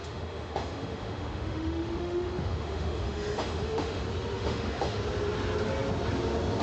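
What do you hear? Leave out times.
Shinano Railway 115 series nine-car electric train pulling out and passing close by: the traction motors whine, rising in pitch as it accelerates, and the wheels clack over rail joints.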